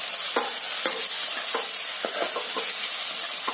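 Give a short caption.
Potato and capsicum sabzi sizzling steadily in a metal kadhai, with a few sharp clicks.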